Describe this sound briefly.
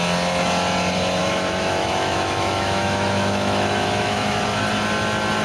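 SEAT Leon Supercopa race car's turbocharged four-cylinder engine, heard from inside the cockpit, pulling under load with its pitch climbing slowly.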